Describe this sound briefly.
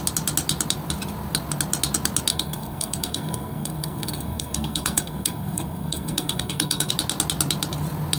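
Steel palette knife mixing and spreading thick wet acrylic paint.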